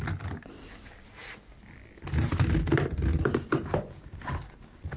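Handling noises from a canister vacuum cleaner and its coiled ribbed hose: a run of plastic knocks, clicks and rustling, busiest from about two and a half to four seconds in. The vacuum's motor is not running.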